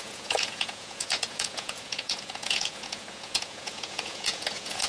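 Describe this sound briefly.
Light, irregular clicks, taps and rustles of gloved hands handling and seating an engine control unit on a plastic airbox housing.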